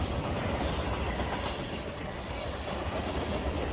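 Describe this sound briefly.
Freight cars of a mixed train rolling past at speed.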